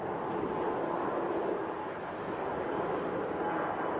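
Jet engines of a twin-engine airliner climbing out after takeoff: a loud, steady rushing noise, with a faint whine coming in near the end.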